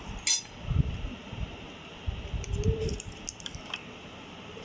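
Kitchen handling sounds between condiment additions: a sharp clink about half a second in, then a run of light clicks and ticks near the middle, over faint low knocks, from bottles and a steel spoon being handled at a glass bowl.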